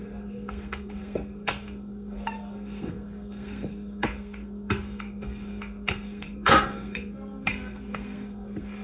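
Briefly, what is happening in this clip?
Wooden rolling pin rolling out pie dough on a wooden tabletop.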